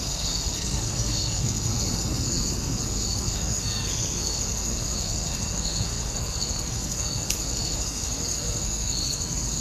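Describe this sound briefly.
Insects chirping in a steady chorus.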